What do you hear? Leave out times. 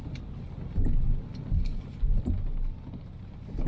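A car driving in heavy rain: a steady low rumble of road and engine noise under a faint rain hiss.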